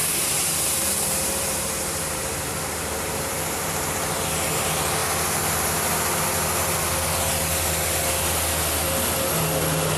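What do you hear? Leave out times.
Tractor-trailer diesel engine running as the truck approaches, with tyre noise from the wet road.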